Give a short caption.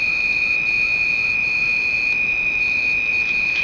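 Night insects calling: a steady, unbroken high-pitched tone.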